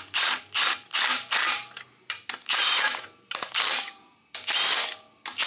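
Milwaukee cordless impact wrench running oil pan bolts into an LS engine block on a really low torque setting, in about nine short hammering bursts, the later ones longer. Each burst starts with a brief high motor whine.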